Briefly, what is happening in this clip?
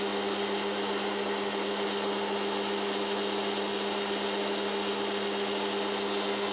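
DeWalt DW735 thickness planer running with no load, its universal motor and cutter head giving a steady whine with a strong hum that does not change.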